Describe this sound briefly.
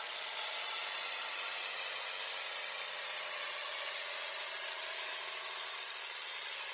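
John Deere farm tractor's diesel engine running loud and steady under heavy load as it drags a weight-transfer sled.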